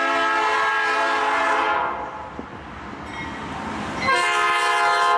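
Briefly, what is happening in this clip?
Diesel freight locomotive's multi-chime air horn sounding a series of blasts, short and long.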